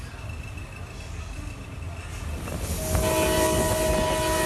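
Moving train running with a steady low rumble and rising rush of wind and rail noise; about three seconds in, the locomotive's air horn sounds a steady blast of several notes together, heard from a car further back along the train.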